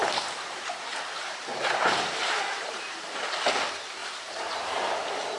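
Water splashing and sloshing as a polar bear pushes and rolls a hollow plastic drum at the edge of its pool, with three louder splashes.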